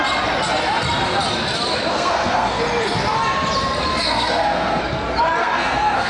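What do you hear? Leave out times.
Basketball game sound in a large gym: many overlapping voices of players and spectators, with a basketball bouncing on the hardwood court.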